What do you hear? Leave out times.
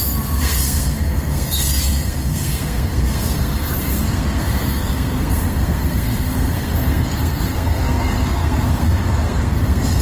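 Double-stack intermodal freight train's well cars rolling past close by: a steady low rumble of steel wheels on rail.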